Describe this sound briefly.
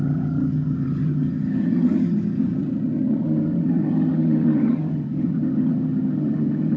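Yamaha XSR155's single-cylinder engine running through a homemade exhaust, engine speed rising and dipping several times.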